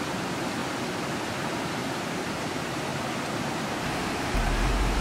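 Shallow mountain stream rushing over rocks, a steady even rush. A low rumble joins near the end.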